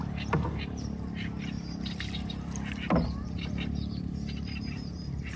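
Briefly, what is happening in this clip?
A small engine running steadily, with three sharp knocks.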